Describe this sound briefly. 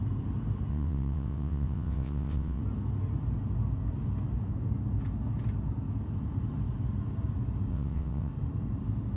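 Cabin drone of an ATR 42-600's twin turboprop engines and propellers in flight: a loud, steady low hum.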